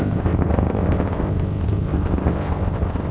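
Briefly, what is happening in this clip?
Airflow buffeting the microphone during parachute canopy flight.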